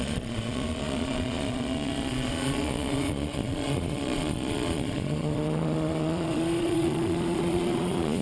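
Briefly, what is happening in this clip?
Sport motorcycle engine revving hard on track.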